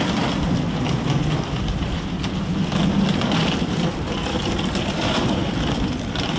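Steady city street background: a low hum of traffic with no single sound standing out.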